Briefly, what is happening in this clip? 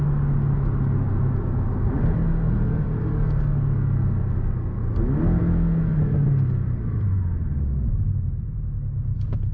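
Porsche 718 Boxster's turbocharged 2.0-litre flat-four engine heard from the cabin while driving.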